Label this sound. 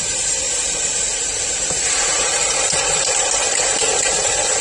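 frying food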